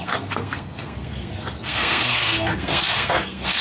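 A broom sweeping an earthen floor: a series of short swishing strokes, about two a second, starting about two seconds in.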